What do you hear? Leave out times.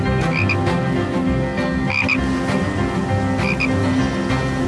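A chorus of frogs calling steadily.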